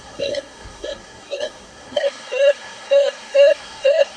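Minelab Gold Monster 1000 metal detector giving a target signal: a run of short beeps, about two a second, each rising and falling in pitch, becoming much louder about two seconds in as the coil sweeps over the target.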